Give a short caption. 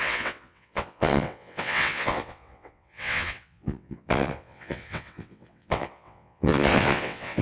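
Fireworks going off in a steady barrage.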